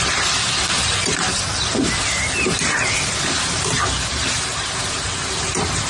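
Food frying in a pan with a steady sizzle, broken by several sharp knocks of a utensil against the pan.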